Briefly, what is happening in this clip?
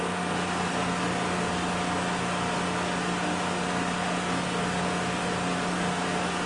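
Steady room tone: a constant low hum with a fainter higher tone over an even hiss, with no change throughout.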